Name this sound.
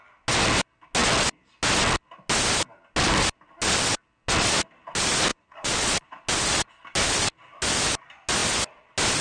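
static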